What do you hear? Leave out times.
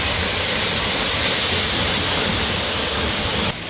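Jofu Falls waterfall: the steady rush of water falling into its plunge pool, heard close up. The level steps down abruptly a few times, and the sound is quieter over the last part.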